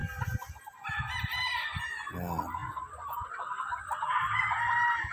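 Gamefowl roosters crowing, with two long crows, one about a second in that falls away at its end and a louder one about four seconds in, over shorter clucks from other birds.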